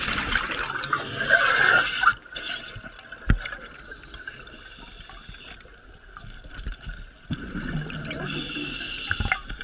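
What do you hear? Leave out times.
Scuba regulator breathing heard underwater.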